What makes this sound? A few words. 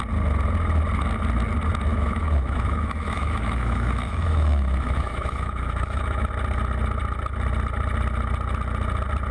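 ATV engine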